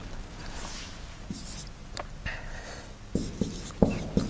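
Marker pen drawing small circles and connecting lines on a whiteboard: short scratchy strokes with a brief higher squeak a little past halfway and a few quick knocks of the tip on the board later on.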